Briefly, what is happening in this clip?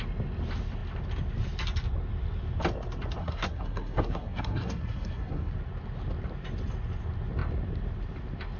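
Fishing boat's engine running with a steady low hum.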